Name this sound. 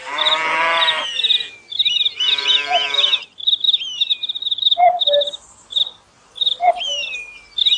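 livestock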